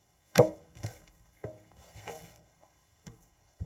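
Stainless steel bench scraper cutting through bread dough and knocking on a wooden cutting board: one sharp knock about half a second in, then several softer knocks and short scrapes.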